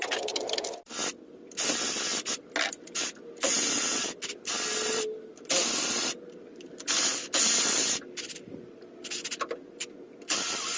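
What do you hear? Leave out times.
Metal knocks and clinks from parts being handled during the teardown of an air-cooled VW engine.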